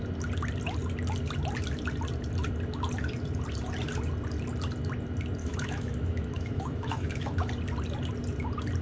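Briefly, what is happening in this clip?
Steady low hum with scattered small clicks and drips: water in a pedicure spa basin, and stainless steel cuticle nippers snipping around the toenails.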